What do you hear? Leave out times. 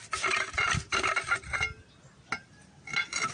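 Steel pipe sections clinking and knocking as one end of the three-quarter-inch pipe is worked into the welded sleeve that joins the two halves.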